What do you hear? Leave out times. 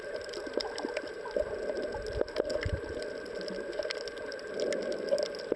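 Underwater reef ambience picked up by a snorkeler's camera: a steady muffled water hiss with a faint steady hum, scattered through with sharp clicks and crackles.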